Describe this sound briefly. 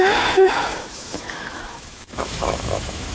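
A person's breathy, wordless vocal sounds.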